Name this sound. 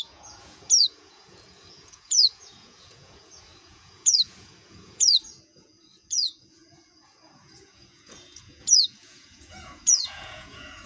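white-eye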